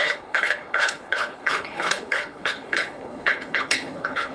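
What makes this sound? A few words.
knife scraping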